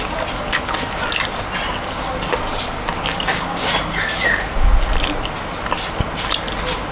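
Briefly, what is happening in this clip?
Close-up eating sounds: chewing, with scattered small clicks and rustles of a spoon working through gado-gado in a paper and banana-leaf wrap.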